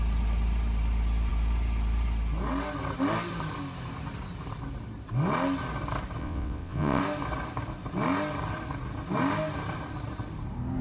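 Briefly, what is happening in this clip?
2015 Porsche 981 Cayman GTS's 3.4-litre flat-six with factory sports exhaust and intake sound piped into the cabin, heard from the driver's seat.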